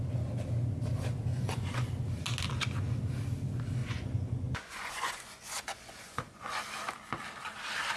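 Hand-stitching leather: thread drawn through the stitching holes with light clicks and scrapes, over a steady low hum that cuts off suddenly about four and a half seconds in. After that, leather panels slide and rustle against each other on a wooden table.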